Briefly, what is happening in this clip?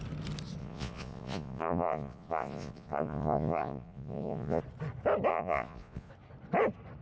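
Dogs barking in play: repeated short barks in clusters of two or three.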